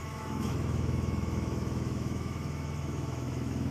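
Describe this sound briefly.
Hydraulic hay press baler running.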